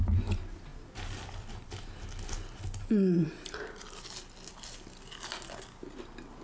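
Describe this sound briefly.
Close-up eating sounds.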